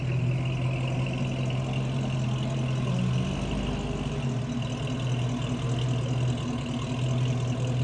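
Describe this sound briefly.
Ford Torino fastback's engine idling with a steady low exhaust rumble through dual tailpipes.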